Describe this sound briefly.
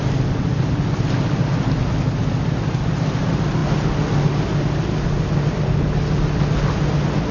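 Steady low engine drone under wind buffeting the microphone and the rush of waves.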